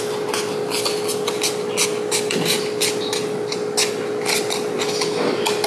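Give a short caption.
Cardstock paper crackling and rustling in the fingers as its edges are pinched and bent into a curve, many short crisp crackles over a steady hum.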